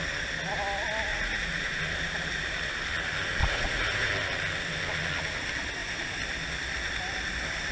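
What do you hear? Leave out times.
Steady underwater hiss and low rumble picked up by a camera resting on the seabed.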